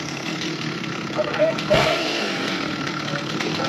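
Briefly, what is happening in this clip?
Chainsaw cutting through a fallen tree trunk, in two long cuts with its engine pitch wavering up and down under load.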